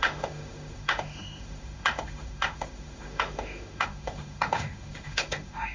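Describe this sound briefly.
Sharp, short clicks of the front-panel preset/tuning buttons on a Yamaha HTR-5540 AV receiver, about ten presses at uneven intervals.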